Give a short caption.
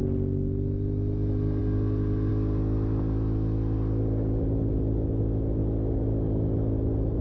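Polaris RZR Turbo side-by-side's turbocharged engine running at speed, its pitch rising and falling with the throttle.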